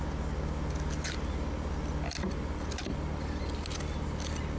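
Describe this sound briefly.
Fillet knife cutting belly meat away from an amberjack's rib cage, giving scattered sharp clicks and ticks as the blade catches on the ribs, over a steady low engine-like hum.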